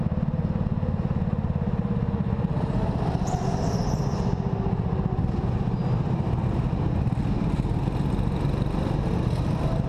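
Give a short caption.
Go-kart's small engine running hard as it laps, its pitch rising and falling with the throttle through the corners.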